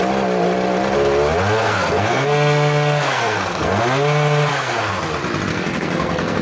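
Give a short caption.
Stihl HS81T hedge trimmer's small two-stroke engine sputtering briefly.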